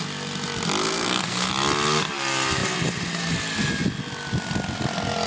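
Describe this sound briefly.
Xtreme 125cc pit bike's single-cylinder four-stroke engine on its stock exhaust, idling steadily.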